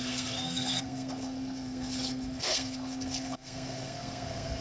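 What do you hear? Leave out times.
Steel-rod frame work with a steady hum underneath and occasional sharp clinks of metal.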